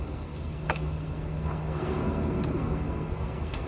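A screwdriver clicks faintly against the small linkage screws of an outboard's carburetor three times, spaced unevenly, while the left-hand-thread linkage screws are loosened. A steady low hum runs underneath.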